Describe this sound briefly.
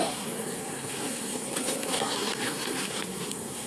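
Baitcasting rod and reel being handled.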